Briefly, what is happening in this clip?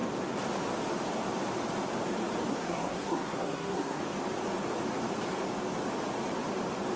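Rice mill machinery running with a loud, steady, unbroken rushing din.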